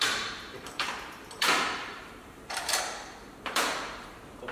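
Go stones clacking onto a large magnetic demonstration board as they are placed one by one, about five sharp knocks roughly a second apart, each ringing briefly.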